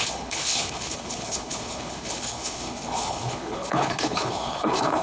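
Kitchen utensils and dishes being handled on a counter: a small click, then a loud sharp knock about three and a half seconds in and a brief clattering rattle near the end.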